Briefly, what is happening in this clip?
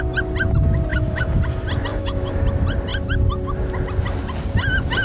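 Coyote-style vocals.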